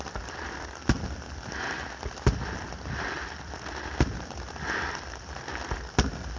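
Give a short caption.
Fireworks display.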